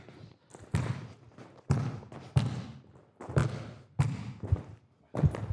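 A basketball bouncing on a hard gym floor, a thud about once a second and a little irregular, each echoing in the large hall. There is a brief high squeak near the end.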